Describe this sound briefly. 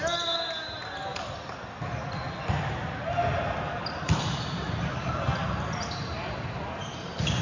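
Busy indoor volleyball gym echoing in a large hall: players' voices calling out and chattering over sharp thuds of volleyballs being hit.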